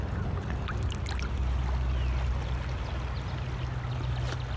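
Shallow river water running and trickling steadily, with a few faint clicks about a second in and again near the end.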